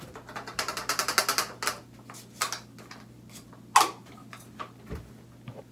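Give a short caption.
Hard plastic clicking and rattling as a toothbrush and its plastic case are handled.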